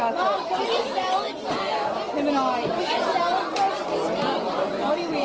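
Many people talking at once: the overlapping chatter of a busy restaurant dining room, with no single voice standing out.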